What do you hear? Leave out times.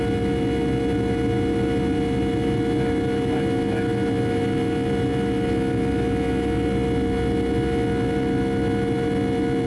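Boeing 757-300's turbofan engines at climb power, heard from inside the cabin over the wing: a steady drone with a strong hum and several higher whining tones over a constant rush of air.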